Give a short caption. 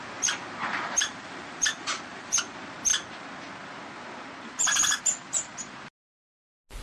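A string of animal calls in separate edited sections.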